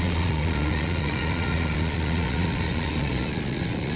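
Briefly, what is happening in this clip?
A tracked rice carrier's engine running steadily at a distance.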